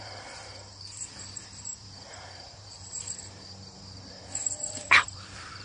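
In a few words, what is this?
cat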